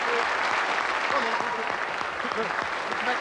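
A studio audience applauding steadily, a dense patter of hand claps, with a few short calls and voices heard above it.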